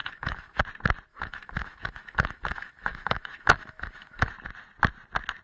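A trail runner's quick footfalls on a dirt and leaf-covered path, about three strides a second, picked up by a chest-harness camera that jolts with each stride. One sharper click about three seconds in.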